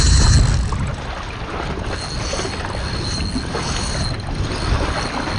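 Wind buffeting the microphone, heaviest in the first second, over small waves washing against a rocky shore.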